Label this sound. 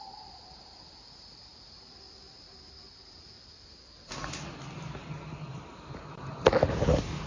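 ambient noise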